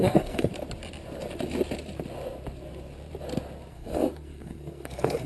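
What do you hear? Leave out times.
Honda CRF450R dirt bike engine running low and steady, with irregular scraping and crunching of dirt and rocks as the stuck bike is worked loose.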